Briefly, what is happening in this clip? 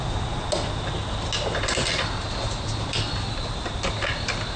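Scattered small metallic clicks and taps of a hand tool and a nut and bolt being fitted to a motorcycle's rear brake stabilizer bar.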